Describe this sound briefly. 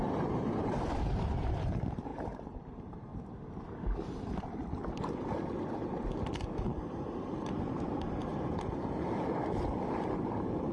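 Rough ocean surf washing over a camera at water level: water sloshing and gurgling against the housing in rising and falling surges, with sharp ticks here and there.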